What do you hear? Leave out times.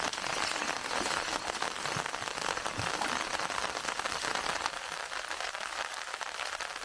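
Steady rain pattering on an umbrella and on the lake water, a dense crackling hiss with no let-up.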